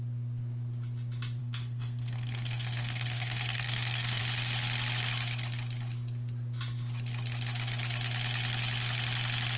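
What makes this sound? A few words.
sewing machine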